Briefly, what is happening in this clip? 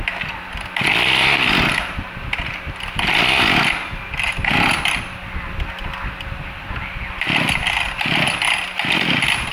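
Kawasaki TG24 two-stroke brush-cutter engine being pull-started: several short coughing attempts.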